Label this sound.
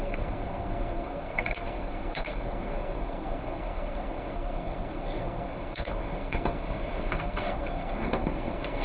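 computer keyboard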